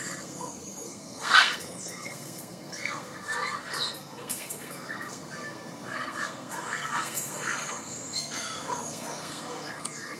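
Parrot calls: one loud, harsh squawk about a second in, then softer scattered squawks and chatter, with thin high bird chirps in the background.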